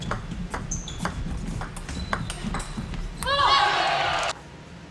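A doubles rally of table tennis: about eight sharp clicks of the celluloid ball striking rubber paddles and the table, roughly two a second. As the point ends, a loud burst of shouting and cheering follows for about a second and cuts off suddenly.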